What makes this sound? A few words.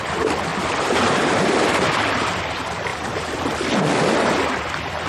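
sea waves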